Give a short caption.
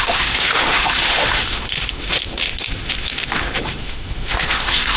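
Water sloshing and splashing in many short, irregular strokes over a steady low rumble.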